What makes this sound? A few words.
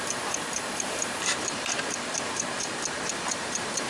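pocket watch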